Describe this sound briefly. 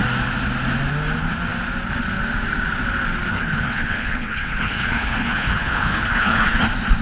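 Volvo car engine revved hard.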